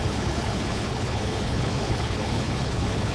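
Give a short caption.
Helicopter cabin noise in flight: a loud, steady rotor and engine drone with a faint steady whine above it.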